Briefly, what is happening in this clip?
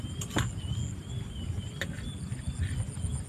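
Outdoor ambience.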